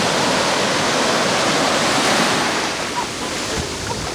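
Sea wave breaking and washing close by in shallow surf: a loud rush of foaming water that fades after about three seconds.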